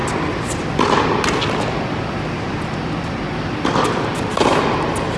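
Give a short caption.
Tennis rally: sharp pops of rackets striking the ball.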